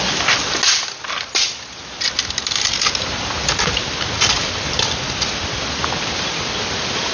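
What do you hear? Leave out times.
Dry firewood cracking and knocking as sticks are broken and laid onto a small open fire.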